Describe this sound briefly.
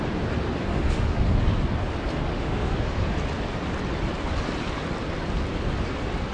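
Wind rumbling on the microphone over the wash of sea water on a rocky shore.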